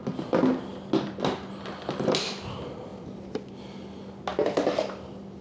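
Scattered knocks and clicks of the carpet cleaners' hard plastic parts being handled, a few taps with a short ring, over a faint steady hum.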